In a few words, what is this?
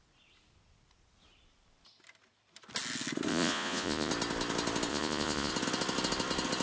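dirt bike engine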